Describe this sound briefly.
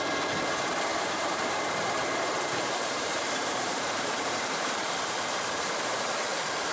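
Turbine helicopter running on the ground with its rotor turning: a steady rushing noise under a high, constant turbine whine.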